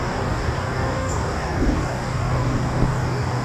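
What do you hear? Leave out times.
Woodland ambience.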